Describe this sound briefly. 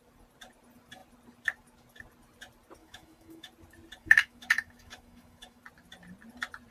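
Small screwdriver clicking and scraping in the screws of a plastic electric blanket controller case as they are backed out, with irregular light clicks from handling the plastic housing. A faint steady hum sits underneath.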